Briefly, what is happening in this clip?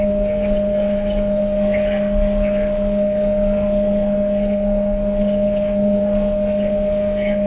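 A steady hum of constant tones.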